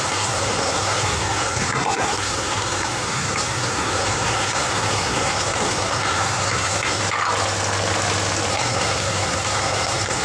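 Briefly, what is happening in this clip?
Steady sizzle of a biryani pot on a low flame as ghee goes over the layered rice, with a few brief utensil clicks.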